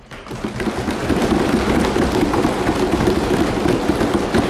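Assembly members applauding by thumping their desks: a dense run of quick thuds that builds up about half a second in and keeps going, in approval of the speaker's congratulations.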